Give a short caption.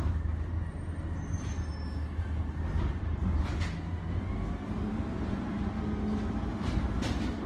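Garbage truck running.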